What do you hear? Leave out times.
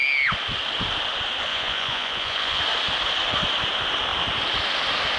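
Small waves washing in over the shore in a steady hiss.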